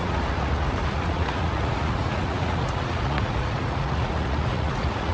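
Light rain falling steadily, with a few close drops ticking, over a low steady rumble of distant city noise.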